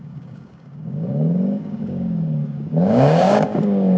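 BMW 318i E90 four-cylinder petrol engine breathing through a 335i rear exhaust section, revved twice: a first rise and fall, then a higher, louder rev about three seconds in with a harsh rasp, dropping back as the throttle is released.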